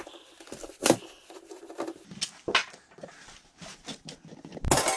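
Screws being backed out of the metal front cover of a Square D QO breaker panel with a screwdriver: scattered small clicks and scrapes, a sharp click about a second in, and a louder metallic clatter near the end.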